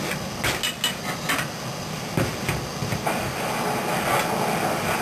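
A handful of sharp metallic clinks as pliers and solder knock against a copper wire frame during soldering, over the steady hiss of a small propane torch.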